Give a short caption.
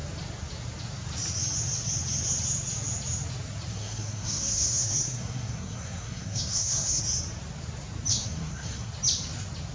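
Tropical forest insects and birds.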